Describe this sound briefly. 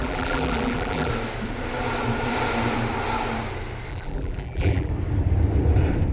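Seibu 2000 series DC electric commuter train running, heard from inside the car.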